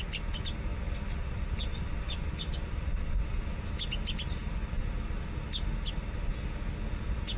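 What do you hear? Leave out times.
Squirrel chattering.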